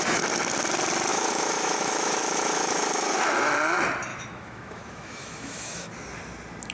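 Impact wrench hammering on a T40 Torx brake rotor retaining screw held with blue threadlocker, for about four seconds, then winding down with a falling whine as the stiff screw breaks loose. A few light clicks near the end.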